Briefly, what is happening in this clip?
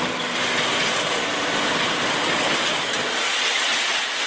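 A John Deere tractor's diesel engine running as it tows an empty forage wagon across corn stubble, with the wagon's steel body rattling and clattering over the rough ground.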